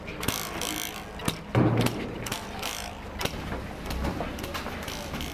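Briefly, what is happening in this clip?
Traditional cotton-carding bow being struck.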